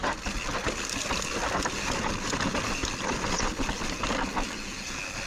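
Mountain bike rolling down a rocky, rutted dirt trail: a steady rumble of tyres over rock and dirt, with many quick rattles and clicks from the bike over the chunky ground.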